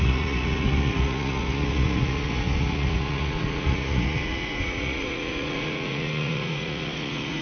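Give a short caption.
Richpeace single-needle frame-type quilting machine stitching: the needle head working and the gantry motors driving it across the frame, giving a steady mechanical running hum.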